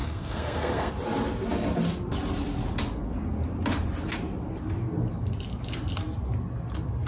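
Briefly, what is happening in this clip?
Protective tape and clear plastic film being peeled off a new Brother DCP-T420W inkjet printer: plastic crinkling and rustling with many small clicks and taps of the printer's plastic casing.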